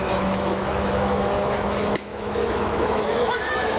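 Background ballpark ambience: people talking indistinctly over a steady low hum, with a brief dip in the sound about two seconds in.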